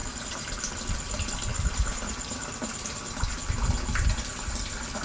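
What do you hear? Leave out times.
Water pouring steadily from a small pipe into a pond, a faint continuous splashing.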